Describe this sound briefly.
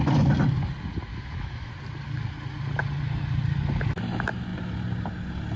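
Toyota Tacoma pickup engine running at low, steady revs while crawling over rock ledges, with a few sharp clicks of tyres and rocks.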